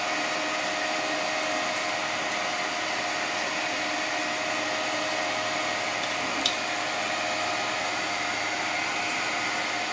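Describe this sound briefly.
Large 3D printer running mid-print.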